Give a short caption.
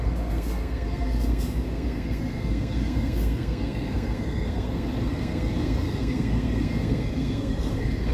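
Freight train of hopper cars and double-stack container well cars rolling past.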